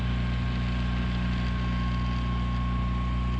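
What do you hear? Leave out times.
Tohatsu 20 hp tiller outboard motor pushing an inflatable boat along at a steady speed, heard from aboard close to the engine, a steady drone with a faint whine above it.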